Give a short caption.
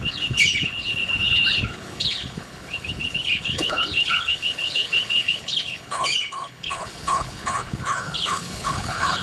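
Domestic pigeons flapping their wings as they gather on the ground.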